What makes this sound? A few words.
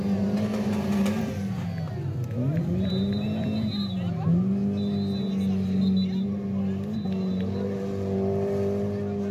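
car engine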